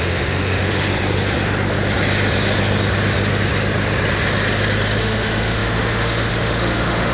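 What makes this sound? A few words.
aircraft engine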